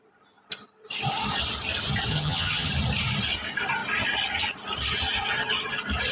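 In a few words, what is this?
water tap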